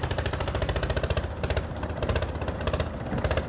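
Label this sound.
concrete mixer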